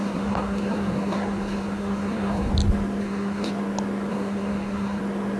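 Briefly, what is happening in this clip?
Steady electrical hum of running workbench machinery, with a few sharp clicks and a soft thump as a phone screen and its metal alignment mould are handled.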